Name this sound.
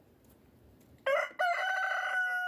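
rooster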